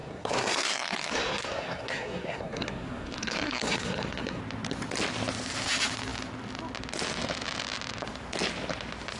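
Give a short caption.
Consumer fireworks going off.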